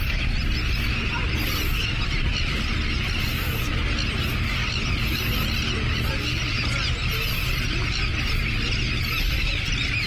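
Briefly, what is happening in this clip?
Terns calling: many short, harsh calls overlapping throughout, over a steady low rumble.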